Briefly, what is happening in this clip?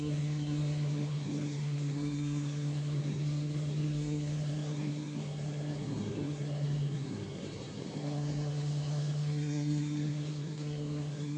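Honda 270cc, 8.5 hp single-cylinder small engine running steadily at a constant speed.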